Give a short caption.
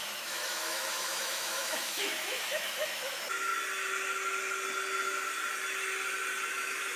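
Vacuum cleaners running steadily as their nozzles are run over cats' fur, a constant drone and airflow hiss.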